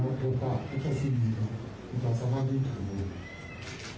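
Speech: a man speaking into a handheld microphone in phrases, pausing near the end.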